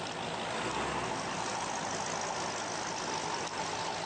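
A motor vehicle engine running steadily at idle.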